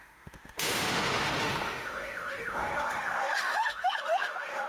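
A large 'Goodbye Philippines' firecracker goes off about a second in with a single loud blast that echoes down the street. A couple of seconds later a car alarm, set off by the blast, starts warbling up and down.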